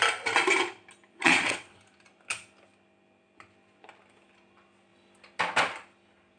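Aluminium pressure cooker lid being fitted and locked shut: metal scraping and clanking against the pot, a sharp clack about one and a half seconds in and a click a second later. Near the end comes a further scrape and knock as the cooker is lifted off the stone counter.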